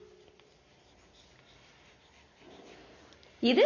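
Chalk faintly scratching and tapping on a chalkboard as words are written by hand.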